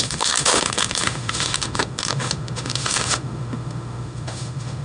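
Plastic wrapper of a 2020 Topps Gypsy Queen baseball card pack crinkling and tearing as it is ripped open by hand. It stops about three and a half seconds in, leaving only faint rustles of the cards being handled.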